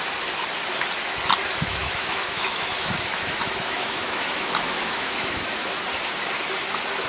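Steady even rushing background noise with a few faint ticks scattered through it; no cat call stands out.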